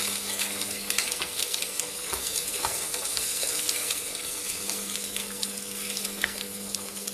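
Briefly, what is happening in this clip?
An egg frying in oil in a small pan, sizzling steadily and slowly dying down, with a few light taps.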